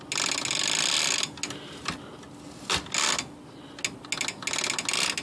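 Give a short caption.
Smith Corona typewriter's power spacer and escapement mechanism rattling with rapid clicking in repeated bursts as its linkage is worked by hand: a longer burst early.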